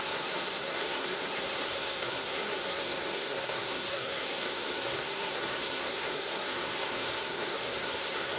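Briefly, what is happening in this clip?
Steady machinery drone of pumps and motors running in a wood-treatment plant's equipment room, a continuous noise with several steady hum tones held at an even level.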